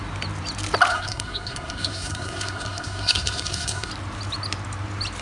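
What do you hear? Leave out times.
A mother hen clucking softly while her chicks peep in quick runs of short, high calls, with a few sharp taps.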